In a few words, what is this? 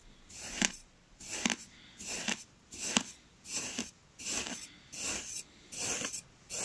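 kinetic sand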